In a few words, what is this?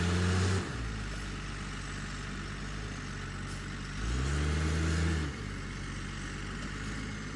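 motorhome engine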